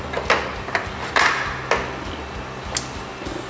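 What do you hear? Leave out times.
Irregular sharp metallic clicks and taps, about eight in all.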